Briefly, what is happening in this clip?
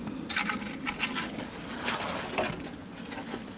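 Hand saw cutting through a wooden pole.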